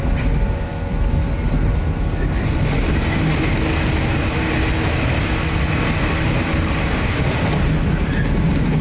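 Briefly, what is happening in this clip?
Running noise heard inside the carriage of an electric passenger train under way: a steady rumble of wheels on the rails.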